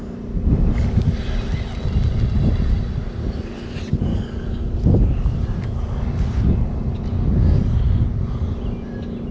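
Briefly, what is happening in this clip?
A steady mechanical hum from an unseen motor.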